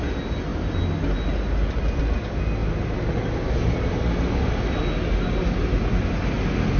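Hong Kong double-deck tram running, heard from on board: a steady low rumble of the ride with faint high steady tones above it.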